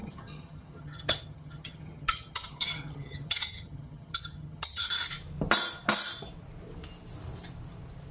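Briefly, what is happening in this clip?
Silicone spatula stirring thick waffle batter in a stainless steel mixing bowl.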